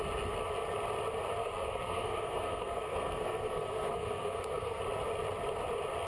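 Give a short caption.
Steady wind and tyre noise on the microphone of a camera riding along on a road bike at speed, a constant muffled rush that does not change.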